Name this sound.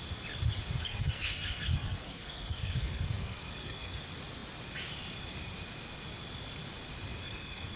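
insect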